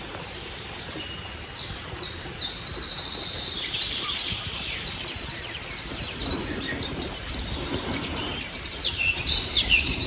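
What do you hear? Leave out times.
Woodland songbirds singing.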